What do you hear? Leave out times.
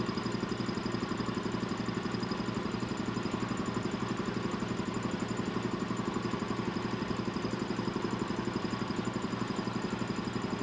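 Champion VR5-8 80-gallon shop air compressor running under load: its 5 HP electric motor drives the cast-iron reciprocating pump as it fills the tank, a steady, loud machine sound with an even, fast pulse from the pump strokes.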